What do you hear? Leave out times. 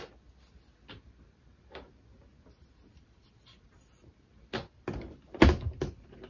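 Plastic LEGO bricks being handled and pressed together: scattered sharp clicks and knocks and short bursts of clatter.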